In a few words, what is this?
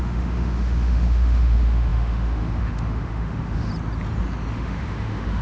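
engine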